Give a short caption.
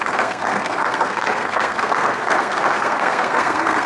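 Audience applause.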